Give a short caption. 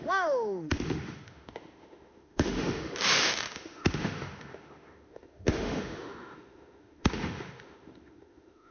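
Consumer fireworks cake (repeater) set off on the pavement, firing shot after shot.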